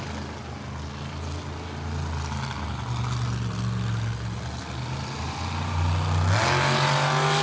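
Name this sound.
monster truck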